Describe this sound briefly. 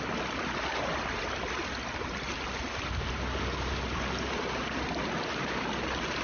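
Sea water washing and lapping against the rocks of a jetty, a steady wash.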